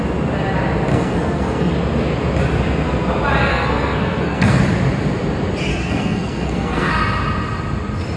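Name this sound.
volleyball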